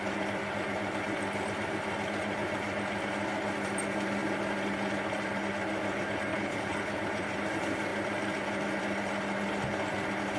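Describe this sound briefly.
Metal lathe running with its chuck spinning: a steady motor and gear hum.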